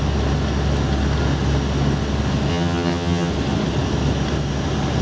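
Cabin noise of a Bombardier Dash 8 Q400 on approach: the steady drone of its Pratt & Whitney PW150A turboprop engines and six-bladed propellers, heard through the fuselage as a deep hum of several even tones over a constant rushing hiss.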